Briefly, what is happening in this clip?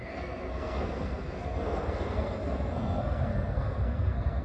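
The two jet engines of an Airbus A321 airliner at takeoff power during its takeoff roll.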